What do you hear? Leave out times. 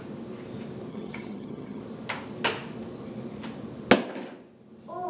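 A sippy cup and a toddler's hands knocking on a plastic high-chair tray: several sharp knocks.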